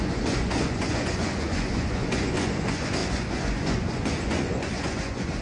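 R188 subway train pulling out of the station and passing close by, a steady rumble with repeated clicks as its wheels cross the rail joints.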